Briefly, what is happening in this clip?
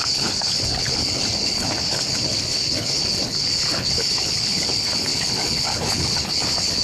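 Insects chirring steadily in a high band with a fast, even pulse, with scattered soft clicks and scuffs from a wild boar rooting and feeding close by.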